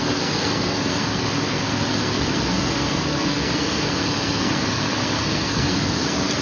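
Steady mechanical drone of construction-site machinery, a constant low hum under an even rushing noise, with no distinct knocks or changes.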